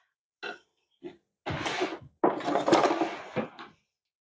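A knife scraping mashed potato off a metal potato masher, with utensils rasping and clicking against a glass mixing bowl: a couple of short scuffs, then two longer scraping stretches with a sharp click in the middle.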